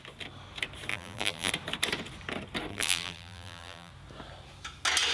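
Hand tools working on a truck luggage-door latch: irregular small metal clicks and taps as a screw is worked whose nut insert inside has broken and lets it spin, with a brief louder scrape about four and a half seconds in.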